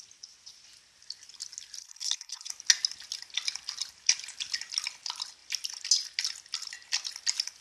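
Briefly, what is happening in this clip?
A dog lapping water from a glass bowl: a continuous stream of quick, irregular wet clicks and splashes.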